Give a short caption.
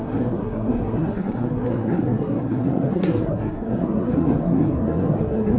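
Many boots marching in step on pavement, a dense, steady tramp from a large formation.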